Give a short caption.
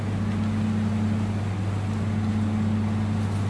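Steady low engine hum of a moving vehicle under an even rushing noise, unchanging throughout.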